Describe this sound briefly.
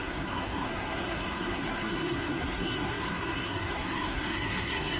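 ÖBB class 4746 Cityjet (Siemens Desiro ML) electric train humming steadily at a standstill.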